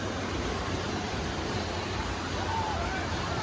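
Wave pool surf breaking and churning around the legs, a steady rush of water, with faint distant voices of swimmers.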